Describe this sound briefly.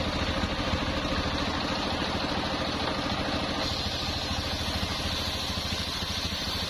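Stationary diesel engine running steadily, belt-driving a homemade table circular saw that is ripping coconut-palm timber into beams.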